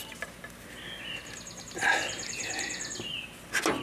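Steel wrench working the blade bolt on a riding mower deck's spindle, with light metal scraping and ticking and one sharp metal clank about four seconds in.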